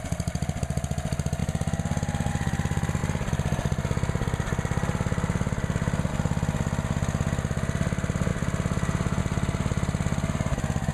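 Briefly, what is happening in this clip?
Honda GCV190 single-cylinder four-stroke engine of a Ryobi gas pressure washer running steadily at idle, the spray trigger not pulled so the idle-down keeps it below full throttle.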